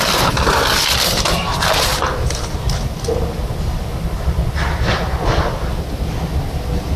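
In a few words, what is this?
camera handling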